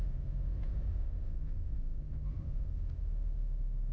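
Steady low rumble of a car driving slowly, heard from inside the cabin: engine and road noise.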